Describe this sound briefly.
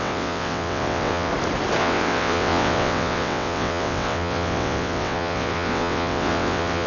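Choppy water and wave wash splashing, with wind buffeting the microphone, under a faint low hum from the engines of a Sunseeker Manhattan 63 motor yacht running past.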